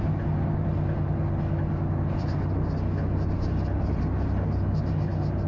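Volvo B7RLE bus's six-cylinder diesel engine running with a steady low drone, heard from inside the passenger saloon, with faint irregular rattles over it.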